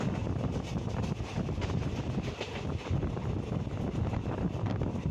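Wind buffeting the microphone: a steady, heavy rumble that swells and dips in gusts.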